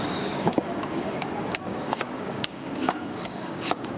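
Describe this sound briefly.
Long knife chopping and shaving the husk off a young green coconut on a wooden chopping block.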